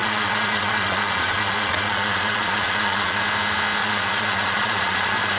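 Steady electrical hum with faint hiss: quiet room tone, with a single small click about one and a half seconds in.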